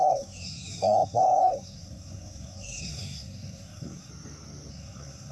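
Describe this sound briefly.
A dove cooing.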